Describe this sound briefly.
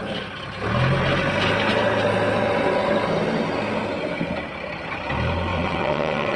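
JCB backhoe loader's diesel engine running, revving up several times as the machine moves.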